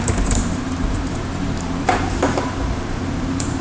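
A few faint computer keyboard keystrokes, irregularly spaced.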